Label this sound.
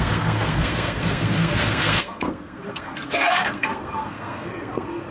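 cutlery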